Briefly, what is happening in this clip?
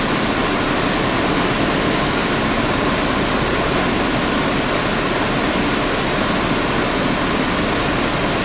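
Steady hiss and low hum inside an R160 subway car, with no clicks or changes.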